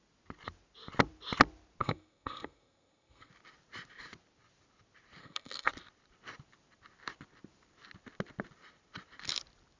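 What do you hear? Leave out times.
Handling noise on an action camera: irregular rubbing, scraping and clicks of something brushing against the camera's housing, in uneven bursts with short gaps.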